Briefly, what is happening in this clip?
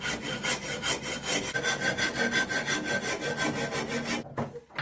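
Hand rasp filing down a hickory axe handle in quick, even back-and-forth strokes, thinning the thick handle.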